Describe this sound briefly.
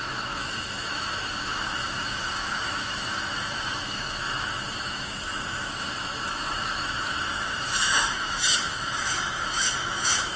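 Dental surgical suction hissing steadily as it draws air and fluid from the extraction site.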